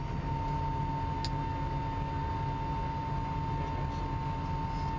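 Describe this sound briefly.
Steady drone and hum inside an Airbus A320-200 cabin on the ground, with several high, steady whines over it.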